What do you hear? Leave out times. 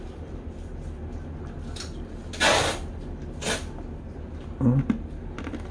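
Eating noises from a cup of shaved-ice bingsu.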